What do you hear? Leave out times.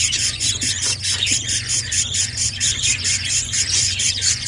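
Budgerigar chicks begging in the nest while the hen feeds them.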